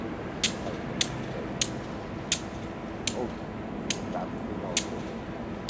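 EMD GP38 diesel-electric locomotive idling at a standstill, a low steady rumble. Over it come about eight sharp clicks, roughly one every three-quarters of a second and not quite even.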